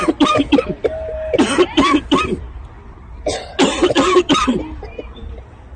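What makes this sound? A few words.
cough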